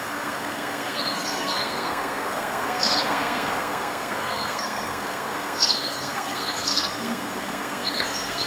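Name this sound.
bird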